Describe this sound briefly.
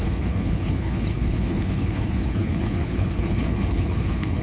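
Jet airliner cabin noise: a steady, loud low rumble of engines and airflow heard from inside the passenger cabin.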